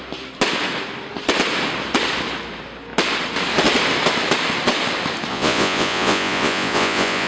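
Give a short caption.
Fireworks display.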